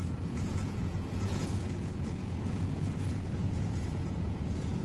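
Steady low rumble of a bus's engine and tyres at highway speed, heard from inside the passenger cabin.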